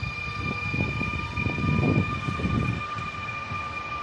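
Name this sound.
train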